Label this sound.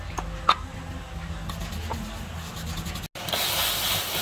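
disc sander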